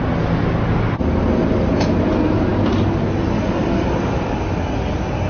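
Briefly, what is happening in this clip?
Gas station forecourt noise while a car is being refuelled: a steady rushing sound from the pump and gasoline flowing through the nozzle, with scattered clicks and knocks from handling the nozzle and filler.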